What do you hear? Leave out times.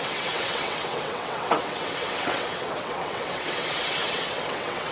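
BR Standard Class 2MT 2-6-0 steam locomotive working slowly with a tanker freight, its cylinder drain cocks open.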